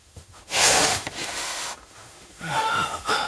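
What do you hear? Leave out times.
A person breathing hard and grunting with effort while crawling through a cramped loft.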